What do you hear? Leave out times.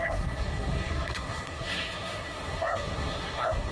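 Dog barking.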